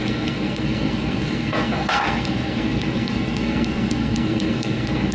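A stir stick tapping and scraping against the inside of a small clear cup while blue paint is stirred into fabric medium: light irregular clicks throughout, with two louder knocks a little over a second and a half and about two seconds in. A steady low hum runs underneath.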